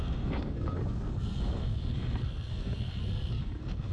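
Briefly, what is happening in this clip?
Heavy wind buffeting on a GoPro action camera's microphone as a cyclocross bike is ridden at race speed.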